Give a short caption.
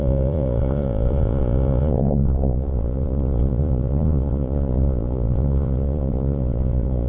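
A bass boat's motor running with a steady hum.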